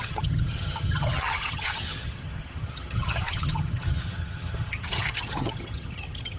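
Footsteps wading through shallow tide-pool water among rocks, with splashing and sloshing coming in swells every second or two and a few sharp clicks between them.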